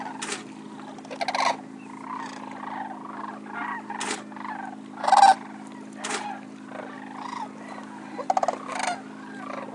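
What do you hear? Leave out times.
A flock of sandhill cranes calling: many overlapping rattling bugle calls, some near and some farther off.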